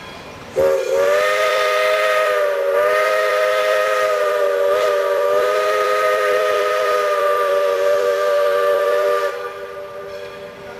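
Steam locomotive whistle blowing one long blast of about nine seconds, a chord of several close notes that starts abruptly about half a second in and wavers slightly in pitch twice before cutting off.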